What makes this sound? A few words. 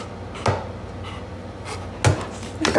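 dog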